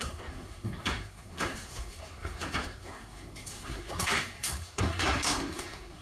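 A dog clambering over a pet gate: scattered faint knocks and rattles of the gate. They are loudest about four to five and a half seconds in, as the dog tips over the top and drops to the floor.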